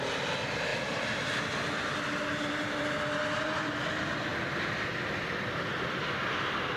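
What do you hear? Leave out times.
Turbofan engines of Embraer regional jets running loud and steady at close range, a whine over a deep rumble.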